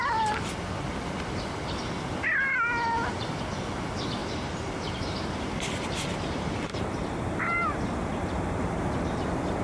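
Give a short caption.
A cat meowing.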